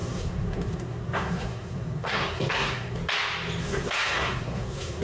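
Long wooden Bajiquan spears (da qiang) clacking against each other in sparring: about six sharp strikes at an uneven pace, starting about a second in.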